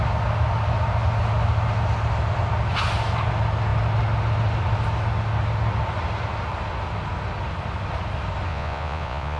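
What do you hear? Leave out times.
Freight train cars, tank cars and autoracks, rolling past with a steady rumble and clatter of wheels on rail.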